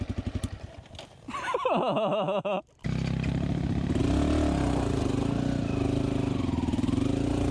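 Yamaha WR155R dirt bike's single-cylinder engine idling with an even pulse, then a brief rev that falls away. After a short dropout about three seconds in, the engine runs steadily under light throttle as the bike rides along the trail.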